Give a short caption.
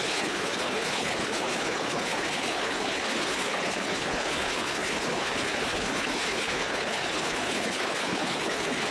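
Steady rushing of moving water, with a few brief low buffets of wind on the microphone.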